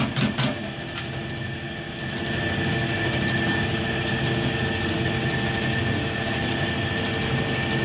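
A few light metal clicks as the sheet is settled on the die, then the hydraulic press runs with a steady hum. The hum grows louder about two seconds in as the press works the die.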